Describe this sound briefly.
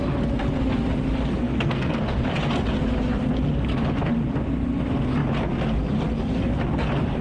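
Kobelco hydraulic excavator's diesel engine running steadily under load, heard from the cab, with scattered scraping and clattering of rock and sand as the bucket digs and dumps its load.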